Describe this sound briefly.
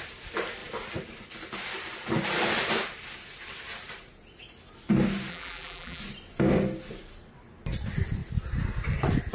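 Plastic wrap rustling as it is pulled off a cardboard box.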